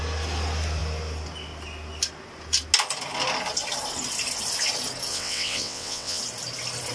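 Engine oil pouring in a stream from the oil pan drain hole of a 2016 Kia Cadenza and splashing into a catch pan below, as it drains for an oil change. The pouring takes over about two and a half seconds in, after a low rumble and a couple of sharp clicks.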